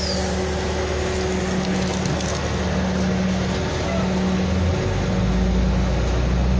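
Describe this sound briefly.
Vehicle engine and road noise heard from inside the cabin.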